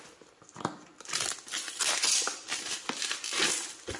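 Plastic shrink wrap being torn and peeled off a cardboard box by hand, with irregular crinkling and crackling that gets busier after the first second or so.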